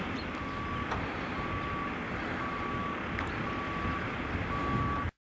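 A reversing alarm beeps about once a second over the steady running of a John Deere 6150R tractor pulling a plough. The sound cuts off abruptly near the end.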